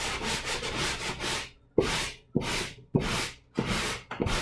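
Sanding sponge rubbed back and forth over dried joint compound on a wall: quick, close strokes at first, then about five slower, separate strokes over the last three seconds.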